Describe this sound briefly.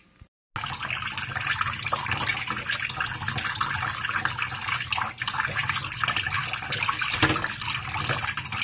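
Kitchen tap running steadily into a stainless steel sink tray.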